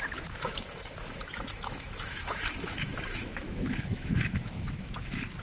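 Shiba Inu lapping water from a thin stream running from a drinking-fountain tap: many quick wet tongue splashes, with the stream trickling.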